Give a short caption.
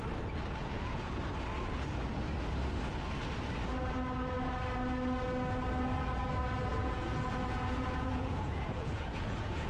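Matterhorn fairground ride running at speed, its cars going round the undulating track with a loud, steady rushing and rumbling noise.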